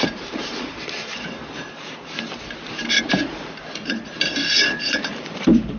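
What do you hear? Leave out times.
Irregular knocks, clicks and rubbing noises of hands-on work with tools and hardware, in scattered bursts with short pauses between.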